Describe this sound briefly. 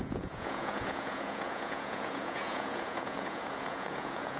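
CO2 laser marking machine running while it engraves wood.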